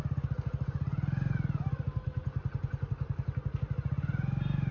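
A small engine running steadily, a low rumble with a fast, even pulsing, with faint voices rising and falling above it.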